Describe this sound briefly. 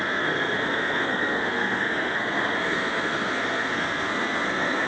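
Helicopter cabin noise in flight: turbine engine and rotor running evenly, with a thin steady whine above the rumble.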